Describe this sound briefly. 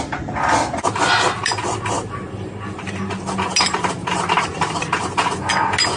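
Metal spoon scraping and clinking against a glass bowl and a ceramic plate while grated coconut is mixed with sugar and sesame seeds.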